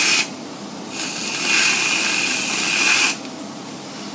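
Aerosol can of whipped cream squirting with a hiss and a thin whistle. It cuts off about half a second in, then sprays again for about two seconds.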